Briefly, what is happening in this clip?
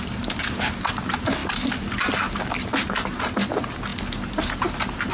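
Puppy sucking milk from a small feeding bottle: a quiet, uneven run of wet sucking and smacking clicks at the nipple.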